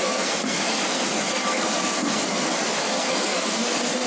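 Heavy rain pouring onto standing water on the ground: a steady, dense hiss of splashing drops.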